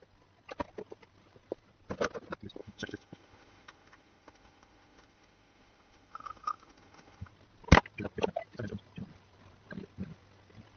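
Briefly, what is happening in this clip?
Scattered clicks, taps and knocks from a small CRT TV's chassis and circuit board being handled and turned over.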